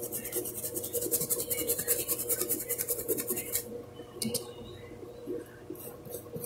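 Paintbrush working paint quickly over the surface of a cup: a fast, even run of short scratchy strokes for about four seconds, then a few scattered light taps.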